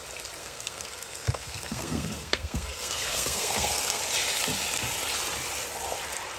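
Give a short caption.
Raw chicken pieces sizzling in hot oil and garlic-ginger paste in a metal pot over a high flame.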